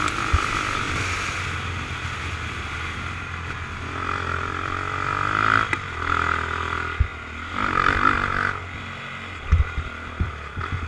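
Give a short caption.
Dirt bike engine revving up and down as it is ridden around a motocross track, heard from a helmet-mounted camera, with scattered sharp knocks.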